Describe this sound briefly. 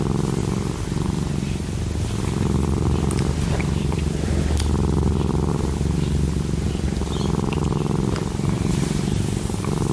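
Domestic cat purring steadily.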